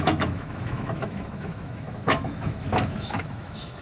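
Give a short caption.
Kerr Stuart Wren-class narrow-gauge steam locomotive heard from its footplate, running slowly with irregular clanks and knocks from its wheels and motion over the rail joints.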